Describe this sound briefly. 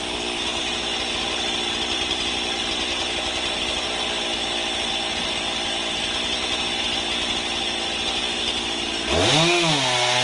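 Gas chainsaw on a homemade guillotine cutting stand.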